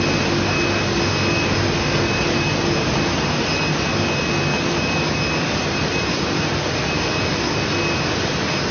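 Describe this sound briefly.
Steady machine whir with a few held whining tones, from the running equipment around a KBA Rapida 105 sheetfed offset press, such as its air-supply blowers and cooling units.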